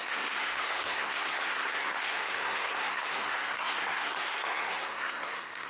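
Audience applauding: full applause that thins out after about five seconds into a few scattered claps and dies away.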